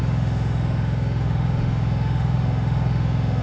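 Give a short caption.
A vehicle engine running with a steady low drone.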